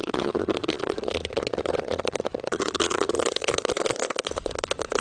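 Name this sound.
fire burst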